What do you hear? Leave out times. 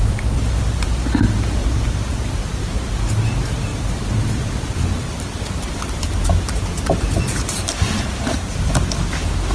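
Small die-cut card-stock pieces being handled and pressed together by hand: faint taps, ticks and light paper rustle.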